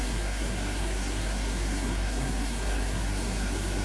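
Steady electrical mains hum with a faint hiss, a buzz of evenly spaced tones that does not change.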